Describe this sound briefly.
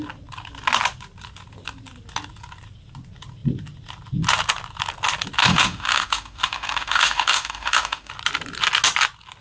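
Rapid plastic clicking and clacking of a 3x3 Rubik's cube as its layers are turned by hand in quick runs of moves.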